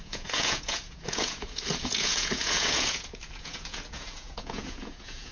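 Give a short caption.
Unwrapping a sealed iPad Pro retail box: plastic wrapping tearing and crinkling, with handling of the cardboard box.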